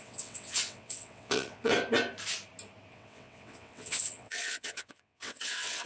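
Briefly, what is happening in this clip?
A handheld electric grinder working steel, with short loud grinding bursts over a steady low hum.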